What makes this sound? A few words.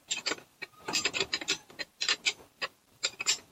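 hand tool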